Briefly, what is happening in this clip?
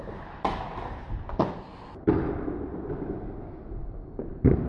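Inline skate wheels rolling over stone paving, with about four sharp clacks and thuds as the skates hit and land on a stone ledge and the tiles.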